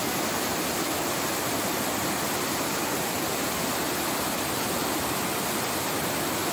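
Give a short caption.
Cascading waterfall pouring over rocks close by: a steady, even noise of falling water.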